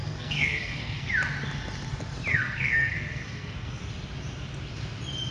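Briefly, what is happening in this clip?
Repeated short, high-pitched animal calls, each falling in pitch, come irregularly over a steady low hum.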